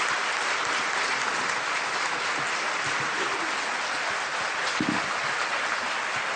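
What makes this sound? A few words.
audience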